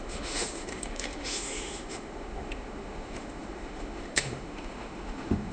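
Close-up mouth sounds of a person biting and chewing mantis shrimp meat: a run of small wet clicks in the first two seconds, one sharp click about four seconds in, and a short hummed "mm" at the end.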